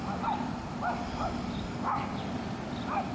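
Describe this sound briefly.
About a dozen short animal calls, spaced unevenly, over a steady low hum.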